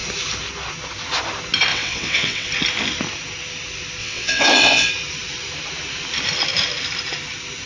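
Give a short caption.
Dry long pepper pieces dropped by hand into a stainless steel mixer-grinder jar, clinking and rattling against the metal in several short bursts.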